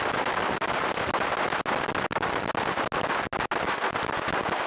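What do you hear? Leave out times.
A mass of bundled firecracker bricks, about ten thousand small firecrackers, going off together in a continuous dense crackle of rapid bangs.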